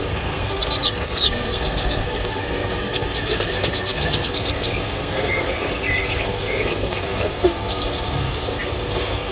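Small songbirds calling: a few sharp, falling chirps about half a second in, then a quick, even trill of high notes, and a run of twittering notes later on.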